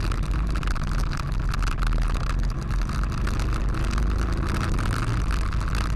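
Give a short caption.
Honda XRV750 Africa Twin's V-twin engine running steadily while riding on a dirt road, heard very loud through a bike-mounted camera along with wind and riding noise.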